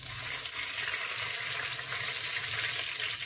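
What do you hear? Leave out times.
Fennel seeds sizzling and crackling in hot oil in a clay pot.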